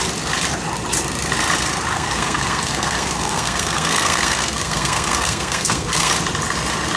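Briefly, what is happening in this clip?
A plastic cat toy clicking and rattling on a tile floor as it is batted and carried about, with short high chirps coming in clusters now and then.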